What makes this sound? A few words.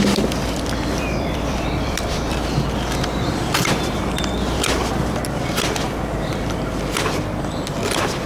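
knife whittling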